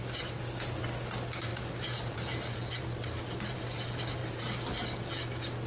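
Butter melting and sizzling in a hot stainless steel pan while a spoon stirs it, scraping and clicking against the pan several times a second, over a steady low hum.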